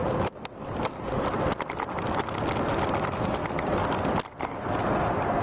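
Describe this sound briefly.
Steady rush of wind on the microphone and tyre and rattle noise from a bicycle rolling along a paved path, loud throughout.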